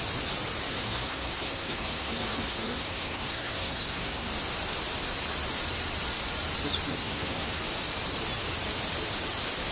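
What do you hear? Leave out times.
A steady, high-pitched insect chorus that swells and fades in steps.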